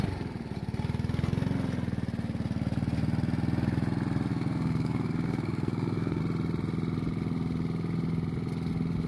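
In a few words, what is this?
lawn mower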